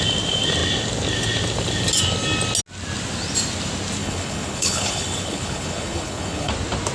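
A steel ladle scooping boiled penne out of a metal pot of hot water, with a few metal clinks against the pot, the loudest about two and a half seconds in, over a steady low hiss.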